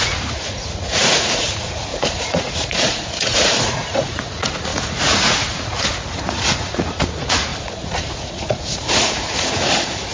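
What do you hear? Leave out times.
Long-handled hoe chopping and scraping dry, clumpy soil, with clods dropping onto plastic mulch film, in irregular knocks and scuffs, and footsteps on the dirt. The soil is being heaped along the film's edges to hold the sheet down.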